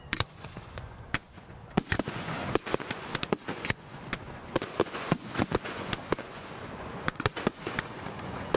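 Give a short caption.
Fireworks display.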